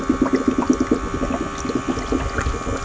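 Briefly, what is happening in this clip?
Small 12-volt submersible pump running in an ice chest of water, pushing water through clear vinyl hose.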